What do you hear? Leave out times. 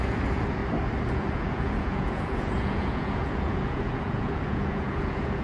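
Road traffic: a steady wash of passing cars and vans.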